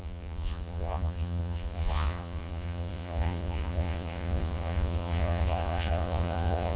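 Muddy pond water sloshing and splashing as fish are grabbed by hand, with a low rumble throughout.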